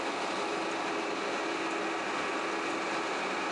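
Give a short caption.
CNC plate drilling machine running: a steady machine whir and hum with one held tone.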